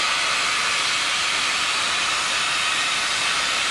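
Steam hissing steadily from the LNER A3 Pacific locomotive 60103 Flying Scotsman, a loud, even rush without a break.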